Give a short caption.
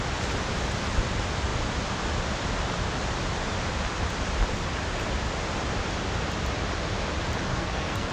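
Steady rushing roar of a waterfall, an even hiss of falling water with no breaks.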